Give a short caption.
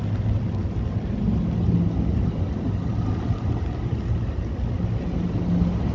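NJ Transit bilevel passenger coaches rolling past close by, a steady rumble of steel wheels on the rails.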